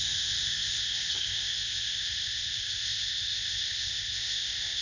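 Steady, unbroken chorus of insects, a high buzzing hiss that stays level throughout.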